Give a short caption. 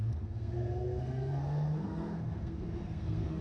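Lotus Elise's four-cylinder engine heard from inside the cabin, driven hard.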